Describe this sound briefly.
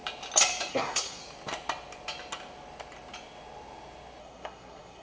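Metal clinks and knocks from a hand hydraulic crimper being seated and clamped in a pipe chain vise.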